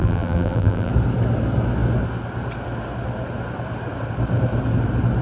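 Motor yacht's engines running steadily under way: a low, even drone under rushing air and water noise that swells and dips.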